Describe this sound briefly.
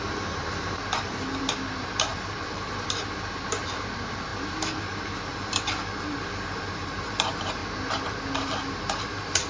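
Chopsticks clicking and scraping against a non-stick pan as instant noodles are stirred in boiling water.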